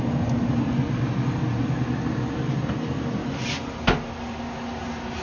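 Steady low hum of a running Pit Boss Austin XL pellet grill's fan, with a single knock about two-thirds of the way through, after which the hum is a little quieter.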